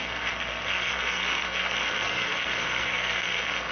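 The small water pumps of LED water-dancing speakers running, with water churning in the clear tubes: a steady whirring, rattly mechanical noise.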